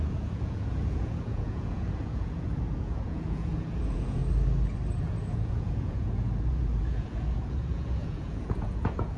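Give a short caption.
City street traffic.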